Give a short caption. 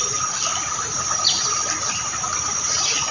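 Insects shrilling in a steady, high, even drone of forest ambience.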